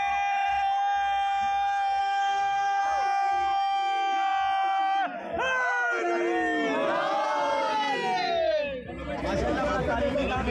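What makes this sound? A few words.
crowd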